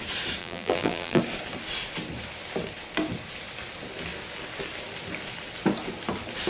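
Sliced mushrooms sizzling and simmering in a white wine sauce in a stainless steel skillet, the wine reducing into a sauce, stirred with a wooden spatula that scrapes and knocks against the pan now and then.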